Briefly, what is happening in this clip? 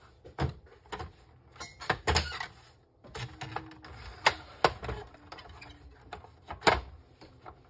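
Irregular clicks, knocks and rattles of plastic parts as an Epson L3150 inkjet printer is taken apart by hand and with a screwdriver, its ink tank unit being freed from the body.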